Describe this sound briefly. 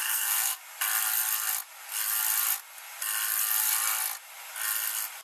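Bowl gouge taking a roughing cut into a spalted beech bowl blank spinning on a wood lathe: a rasping, scraping sound of wood being cut away.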